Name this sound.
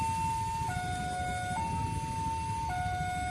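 railroad crossing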